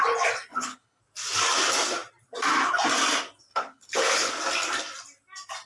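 Water poured from a steel bowl into a plastic bucket of white biri (hulled urad dal) being rinsed, splashing in several pours of about a second each.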